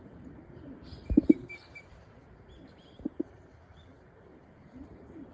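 A dove cooing in short low paired notes, repeated about every two seconds, with a few faint high chirps from small birds about half a second in.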